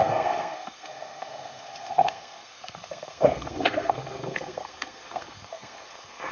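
Muffled underwater sound through a camera housing. About three seconds in comes a sharp knock and a short run of clicks, as a wooden band-powered speargun fires its shaft. An earlier rustle of movement against the gun comes about a third of half a second in.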